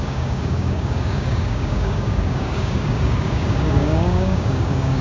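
Steady low rumble of an enclosed underground car park. A brief wavering tone comes in about four seconds in.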